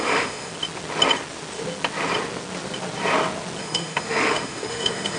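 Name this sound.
clutch plates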